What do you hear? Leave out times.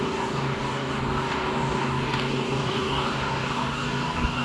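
Steady machine hum.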